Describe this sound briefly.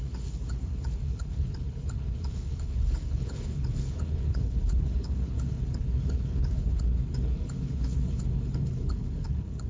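Car driving.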